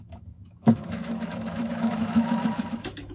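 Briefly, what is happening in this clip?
Singer electric sewing machine running in two short bursts.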